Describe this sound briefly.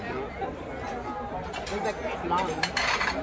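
Busy dining-room hubbub of many voices talking at once, with cutlery and dishes clinking several times.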